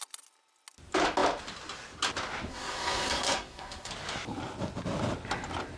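Electrical cable being fed through the cable clamp and end cap of a sheet-metal baseboard heater: scraping and rubbing of the sheathed wire against the metal, with a few sharp knocks and clicks about half a second in. The sound cuts off suddenly near the end.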